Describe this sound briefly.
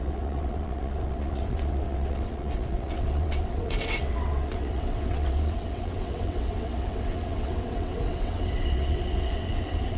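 Steady low rumble of a passenger rail car rolling along the track, heard from inside.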